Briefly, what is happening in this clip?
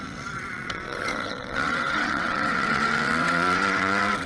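Dirt bike engine revving up and dropping back again and again as the rider accelerates and shifts along a motocross track, heard through a helmet-mounted camera.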